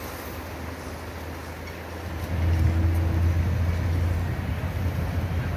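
A low rumble that swells about two and a half seconds in and holds, with a brief faint hum over it.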